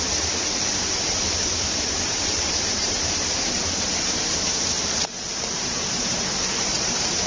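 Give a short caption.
Steady rushing of a swollen, fast-flowing floodwater river mixed with heavy rain.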